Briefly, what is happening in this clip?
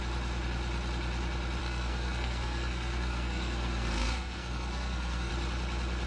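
A 40-year-old John Deere tractor's six-cylinder diesel engine running loud and steady at a constant speed.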